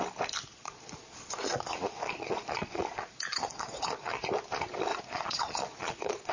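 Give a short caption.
Close-miked chewing and biting of grilled octopus skewers, a dense run of wet clicks and squelches, broken by short pauses a few times.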